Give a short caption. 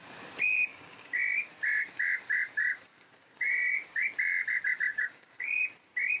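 Hand-blown wooden throat-type tinamou call (pio garganta) imitating the nambu pé-roxo. It whistles repeated phrases that each start with a longer, higher note and break into a quickening run of short, slightly lower notes.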